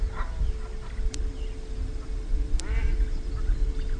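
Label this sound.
goose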